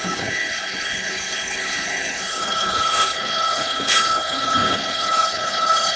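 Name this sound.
linear actuator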